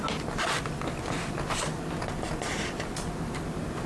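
Plastic food packaging being handled: a short, soft crinkle of a plastic bag about half a second in, then a few scattered light clicks and taps.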